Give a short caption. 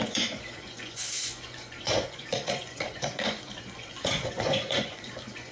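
Scattered clicks, scrapes and knocks from a soda bottle and its cap being handled by someone struggling to open it.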